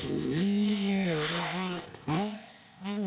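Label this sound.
dirt bike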